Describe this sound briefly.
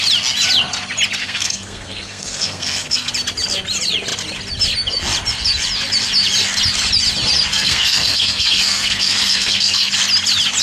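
A colony of yellow weaver birds chattering around their woven nests.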